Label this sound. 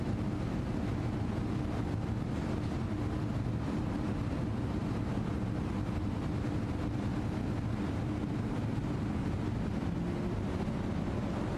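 electric train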